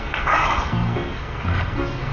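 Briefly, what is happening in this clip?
A cleaver blade scraping chopped spring onions across a plastic cutting board, in two spells of scraping.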